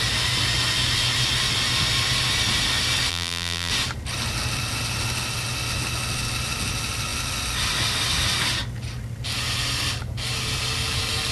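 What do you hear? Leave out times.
Small electric motors of a motorized Lego Technic excavator whirring through plastic gears as they drive the boom and arm actuators.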